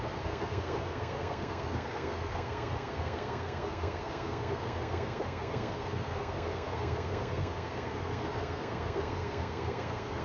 草湳橋, 埔里鎮桃米里 - stream
stream
Zoom H2n MS+ XY